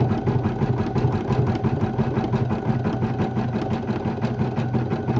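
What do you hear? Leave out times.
Brother BP1530L embroidery machine stitching out a design, its needle running in a fast, even rhythm as the embroidery arm moves the hoop.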